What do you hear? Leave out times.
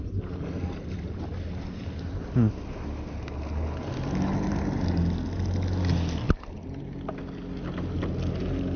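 Sea-Doo personal watercraft's engine running steadily at cruising speed, with water rushing off the hull and wind on the microphone.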